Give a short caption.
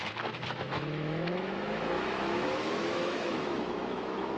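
The supercharged V8 of a 2003 Jaguar S-Type R accelerating hard away from a standstill.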